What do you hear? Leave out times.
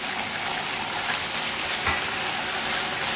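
Chopped garlic, soy sauce and oyster sauce sizzling in hot oil in a nonstick frying pan: a steady hiss. A few light scrapes come from a silicone spatula stirring the sauce.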